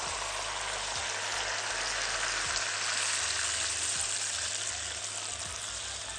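Milk poured from a measuring jug into a hot pot of browned chicken, butter and lemon juice, sizzling steadily as it hits the hot pan and easing off a little near the end.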